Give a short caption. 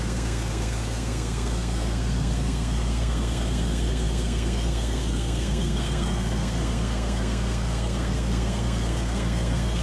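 Gleaner combine running and unloading: a steady engine hum under the hiss of grain pouring from the unloading auger into a pit.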